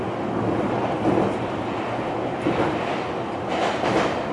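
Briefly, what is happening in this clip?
Running noise heard from inside a JR E257-500 series electric train's motor car in a tunnel: a steady rumble of wheels on rail, with a few sharp clicks from the track here and there.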